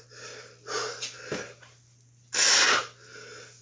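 A man breathing hard through the mouth while rowing a kettlebell, with short breaths out and one loud, forceful exhale about two and a half seconds in.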